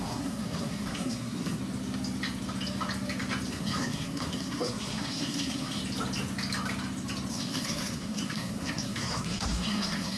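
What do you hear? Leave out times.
Bhajias deep-frying in a pot of hot oil: scattered crackling and popping over a steady low hum.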